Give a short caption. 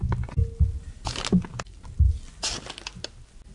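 Plastic piping bag crinkling and rustling as batter is pushed down into it with a plastic scraper, a string of crinkly swishes.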